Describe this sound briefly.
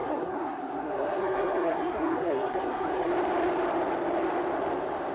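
Singapore MRT train running between stations, heard from inside the passenger car.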